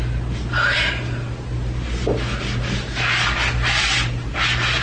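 Melamine foam eraser (Mr. Clean Magic Eraser) scrubbing marks off a painted wall in stretches of back-and-forth rubbing, with one short squeak a little over two seconds in. A steady low hum sits underneath.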